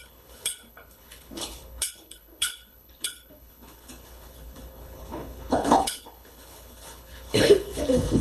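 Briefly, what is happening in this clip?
Dishes and glassware clinking and clattering as they are handled and put away.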